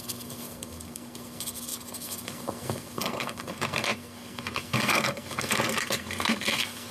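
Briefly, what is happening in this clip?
Pencil and brush scratching and brushing across watercolour paper, with scattered sharp knocks and clicks of tools on the table. A faint steady hum runs underneath.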